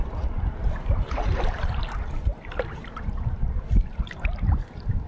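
Wind buffeting the microphone in uneven gusts over water lapping at sea.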